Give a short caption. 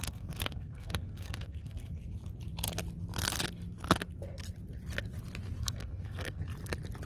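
Dogs, a Siberian husky among them, chewing and crunching hand-fed food close to the microphone: irregular crisp crunches and bites, coming in clusters.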